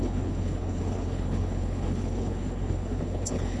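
Steady low hum of a semi-truck's engine heard inside the cab, with a faint click near the end.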